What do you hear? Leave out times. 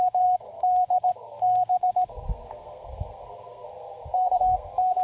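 Morse code (CW) tones from an Elecraft KX2 transceiver. Fainter keyed signals sit in a narrow band of static hiss.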